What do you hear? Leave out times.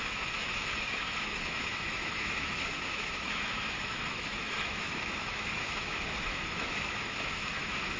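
Steady rush of wind and spraying water while water skiing behind a towboat, with the boat's engine running under it.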